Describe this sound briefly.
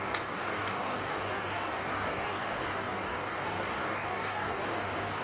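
Steady background hum and hiss.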